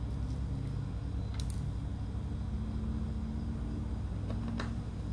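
Steady low background hum, with a few small faint clicks of tiny phone screws and a screwdriver being handled while the screws go back into a smartphone's plastic back frame; the sharpest click comes near the end.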